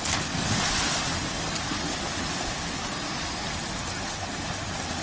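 Water from a water slide's outlet rushing steadily into the splash pool, with a splash in the first second as a rider shoots out of the slide into the water.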